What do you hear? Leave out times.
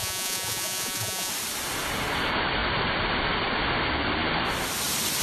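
Rushing water of a waterfall.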